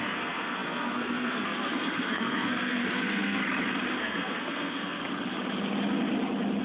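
A car's engine running with tyre and road noise, heard from inside the cabin while driving slowly; a steady hum.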